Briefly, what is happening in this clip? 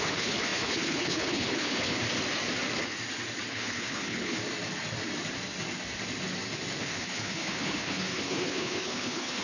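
Märklin model trains running on sheet-metal track: a steady rumbling whirr of wheels and small motors.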